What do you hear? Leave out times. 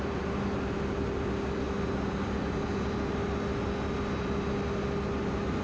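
Front-loader garbage truck running with a steady droning tone.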